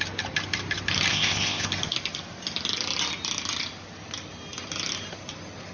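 Rapid, regular clicking of egg being beaten by hand in an aluminium pot, over a steady low hum. Then a metal spatula scrapes and frying hisses on a flat street-food griddle.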